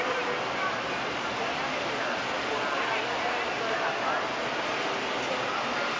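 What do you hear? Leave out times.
Steady running noise of a parade-float chassis moving along the street, with people talking faintly underneath.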